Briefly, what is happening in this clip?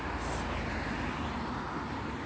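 Steady road traffic noise, cars passing one after another.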